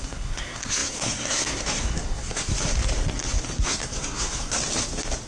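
Kitten scrambling over a shiny fabric cat tunnel: the fabric rustles, with scattered sharp clicks of claws on the material and a soft thump about three and a half seconds in.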